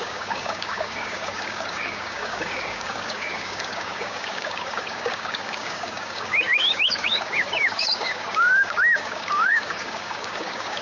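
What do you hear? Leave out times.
Steady running water of a stream.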